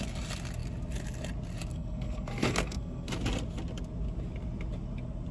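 Scattered rustling and clicking of food wrappers being handled during a meal in a parked car, loudest in two short bursts near the middle, over a steady low rumble.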